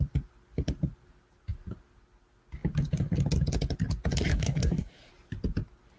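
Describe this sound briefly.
Typing on a computer keyboard in bursts of quick keystrokes.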